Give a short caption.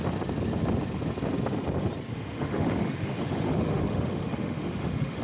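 Motorcycle running at road speed, its engine and the rush of wind over the microphone making a loud, steady noise.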